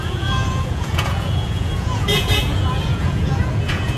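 Street background noise: a steady low rumble of traffic under indistinct voices. A short, brighter sound cuts through about two and a half seconds in.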